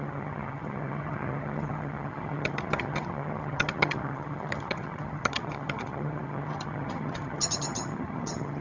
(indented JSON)
{
  "title": "Mountain blvd. Oakland - chickadee - Mountain blvd. Oakland",
  "date": "2010-03-18 03:03:00",
  "description": "Chickadee working on her nest made out of an old kalabash and hang in the oak tree.. At the end you can hear her voice/call",
  "latitude": "37.79",
  "longitude": "-122.18",
  "altitude": "92",
  "timezone": "US/Pacific"
}